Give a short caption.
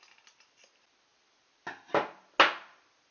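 Fabric shears making a run of small, quiet snips as they clip the seam allowance of a sewn fabric leaf.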